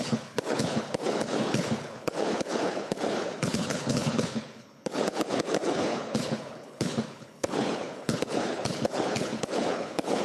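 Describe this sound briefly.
Lesli Shred It Showbox, a 288-shot double compound firework cake, firing in rapid succession: a dense, unbroken run of launch thumps and bursting shell reports.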